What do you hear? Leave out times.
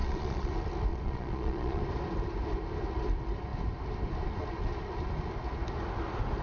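Steady wind rush on the microphone of a camera on a road bike ridden at speed, with road and traffic noise underneath.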